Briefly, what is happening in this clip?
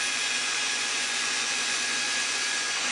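Rotary-tool spindle of a home-made CNC router running at high speed while its bit cuts a sheet, a steady high whine.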